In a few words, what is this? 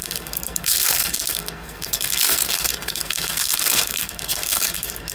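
foil wrapper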